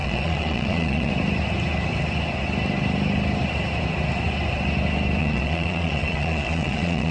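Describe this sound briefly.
A domestic cat purring steadily close to the microphone, the purr swelling and easing with each breath, over a faint steady high whine.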